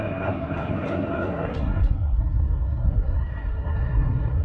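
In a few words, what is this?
passenger train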